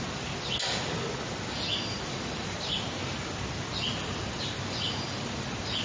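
A bird chirping faintly in the background: short, high chirps about once a second. A single sharp click comes about half a second in.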